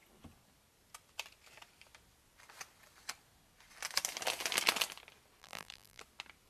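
Plastic and paper ration packaging crinkling as it is handled, after a few light clicks; the crinkling is loudest about four seconds in and comes back near the end.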